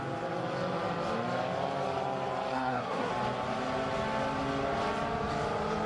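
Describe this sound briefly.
A pack of USRA Tuner compact race cars with four-cylinder engines running on a dirt oval. Several engine notes overlap, rising and falling in pitch as the cars accelerate and lift.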